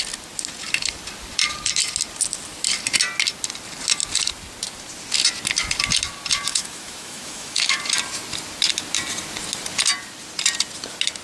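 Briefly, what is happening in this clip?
.22 Short cartridges being pressed one at a time into the Vostok Margolin pistol's magazine: repeated clusters of small metallic clicks and brass clinks, some with a brief ring, as each round snaps in under the feed lips.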